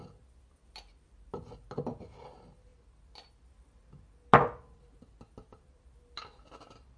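A metal spoon scraping and clinking against a wooden mortar and the rim of a small glass jar as dried herbs are spooned into the jar: a series of short scrapes and taps, with one sharp knock about four and a half seconds in.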